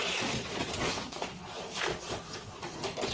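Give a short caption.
Cardboard comic mailer being opened by hand: an irregular run of rustles, scrapes and crinkles of cardboard and tape.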